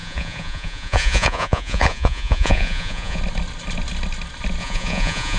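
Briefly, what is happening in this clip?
Royal Enfield Himalayan's single-cylinder engine running as the bike rides over a rough, rocky dirt track.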